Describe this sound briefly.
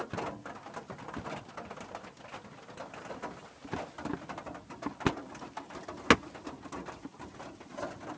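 Rain pattering on the roof overhead, an irregular crackle broken by a few sharper taps.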